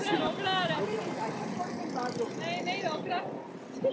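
A man speaking Urdu in short phrases, over steady background noise.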